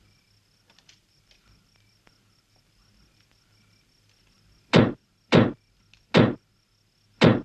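Crickets chirping faintly, then, about five seconds in, a pistol fired five times in quick succession into a bed, the shots roughly half a second to a second apart.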